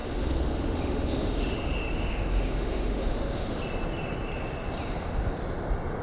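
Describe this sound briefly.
A steady low rumbling noise with many short, high-pitched chirps over it, stepping between several pitches.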